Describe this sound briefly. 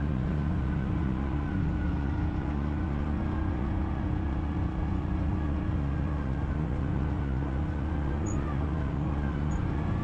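Kawasaki Mule 3010 utility vehicle driving along.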